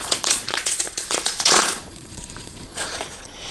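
Foil-lined coffee pouch crinkling as it is handled and opened: a run of small crackles, the loudest just under one and a half seconds in, then it goes faint.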